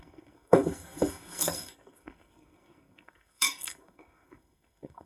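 Fork and plates clattering against each other on the table: a clatter with a ringing clink about a second in, then one more sharp clink of metal on china a few seconds later.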